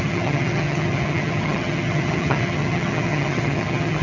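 Steady low rushing rumble of a gas stove burner under a wok of chicken wings simmering in sauce, while a wooden spatula stirs them, with one light tap about halfway through.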